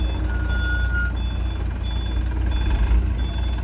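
Truck reversing alarm beeping about three times every two seconds over a diesel truck engine idling, with one longer, lower tone sounding about half a second in.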